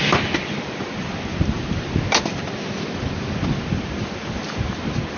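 Sharp wooden knocks from firewood being handled and split with a splitting maul: a loud knock about half a second in, a lighter click a couple of seconds later, and another sharp strike at the very end. A steady wind hiss runs underneath.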